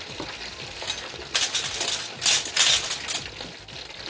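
Food frying and sizzling in a pan, with a few louder spells of hissing in the middle.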